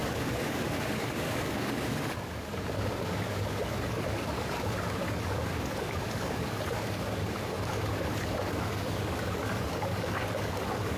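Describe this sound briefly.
Shallow rocky stream running steadily.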